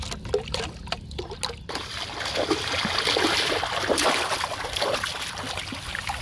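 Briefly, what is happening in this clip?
Shallow water splashing and sloshing around a floating plastic bottle and a person wading, with many quick clicks early on giving way to scattered sharp knocks.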